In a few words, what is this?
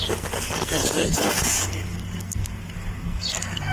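rooster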